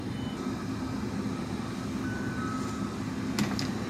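Car engine idling, a steady low hum heard inside the cabin, with two light clicks near the end.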